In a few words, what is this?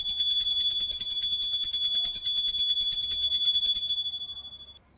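bell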